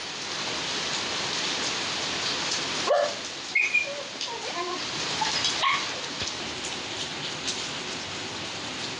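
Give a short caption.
Steady rain falling on wet paving and puddles.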